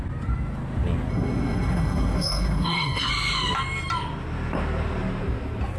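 A rooster crowing once, a little over a second long, starting about two and a half seconds in, over a low rumble that swells in the first half. A few light sharp clicks are heard around it.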